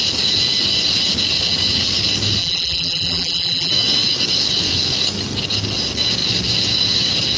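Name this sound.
background hiss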